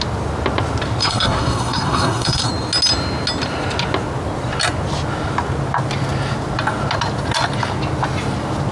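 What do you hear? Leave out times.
Scattered metallic clicks and clinks of hands working the FICM's finned metal housing and its mounting bolts into place.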